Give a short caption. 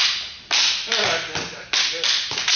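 Rattan fighting sticks striking in full-contact sparring between fighters in padded armour and helmets.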